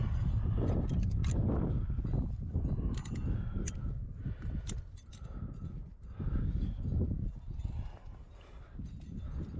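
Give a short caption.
A climber moving up sandstone: climbing gear clinking and the hands and shoes knocking and scuffing on the rock, in irregular short clicks throughout. Under it runs a steady low rumbling noise on the head-mounted microphone.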